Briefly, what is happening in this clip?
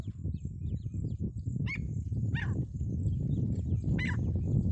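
Female francolin (teetar) calling.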